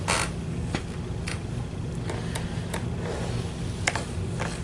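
Handling noise from hand-sewing a knitted seam: fingers, yarn and a metal yarn needle rubbing and catching on the knit fabric close to the microphone, heard as a few short scratchy rustles and ticks, the loudest about a third of a second in. A low steady hum runs underneath.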